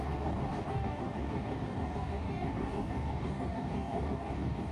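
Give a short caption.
Kawasaki C151 metro train running, heard from inside the car: a continuous rumble with rapid, regular pounding from flat spots on the wheels.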